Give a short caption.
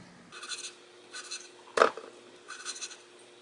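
Cucumber chunks set down into a glass mixing bowl, a few light knocks with a faint ring from the glass.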